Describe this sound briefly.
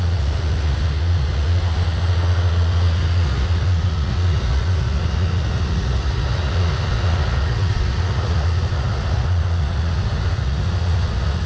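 Rotax 503 two-stroke engine and propeller of an ultralight floatplane trike running steadily in flight, a loud, even drone with a low hum.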